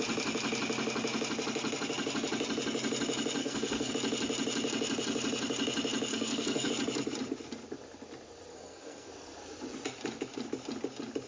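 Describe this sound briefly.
Märklin ship's steam engine running under live steam and driving a dynamo, with a fast, steady mechanical beat and steam hiss.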